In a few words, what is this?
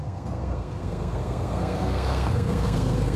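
motor vehicle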